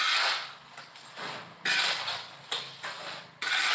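Hand-worked scraping strokes on a hard surface. There are three harsh strokes about one and a half to two seconds apart, with a fainter one between the first two.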